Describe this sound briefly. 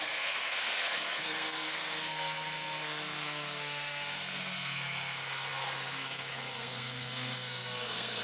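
Electric angle grinder with an abrasive cutting disc running and cutting through a 9-volt battery, its motor pitch wavering as the disc bites.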